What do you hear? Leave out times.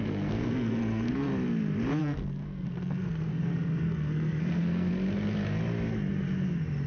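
Supermoto race motorcycle engine under hard racing: revs climb and fall with the gear changes and braking.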